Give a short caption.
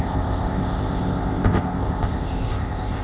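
Steady low rumble of a car driving slowly on a rough gravel road, heard from inside the cabin.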